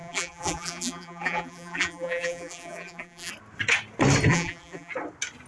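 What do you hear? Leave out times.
A metal chain dog collar and leash clip jingling and clinking in scattered short clicks.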